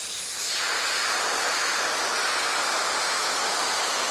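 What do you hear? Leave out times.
Compressed-air hose nozzle blowing a steady hissing jet of air, holding a golf ball suspended in the stream.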